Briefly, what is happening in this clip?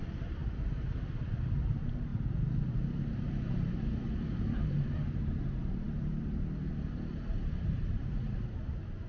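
Car driving with a steady low engine and road rumble that swells and eases slightly.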